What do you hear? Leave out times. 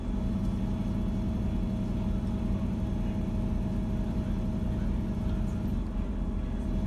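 Scania K93CRB coach's rear-mounted 9-litre six-cylinder diesel running steadily, heard from inside the passenger cabin as an even drone with a faint higher whine over it.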